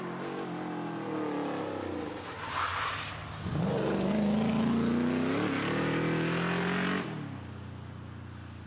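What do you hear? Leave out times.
Holden VH Commodore SS Group 3 rally car's V8 engine driven hard in several separate clips.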